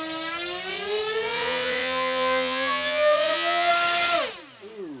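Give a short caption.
Tarot TL3723 1700kV brushless motor spinning a 7x5 APC electric propeller on a thrust stand: a loud buzzing whine that climbs steadily in pitch as it is throttled up.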